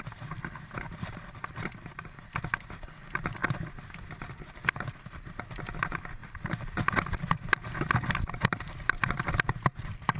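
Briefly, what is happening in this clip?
Mountain bike riding fast over a bumpy dirt singletrack: continuous tyre rumble with constant irregular rattling and knocking as the bike bounces over the ground.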